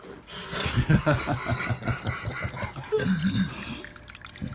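A person laughing in quick repeated bursts, starting about a second in and dying away near the end, over the faint trickle of water from a small Buddha statue fountain.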